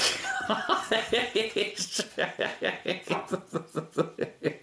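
A person laughing: a long run of quick chuckles, about four or five a second.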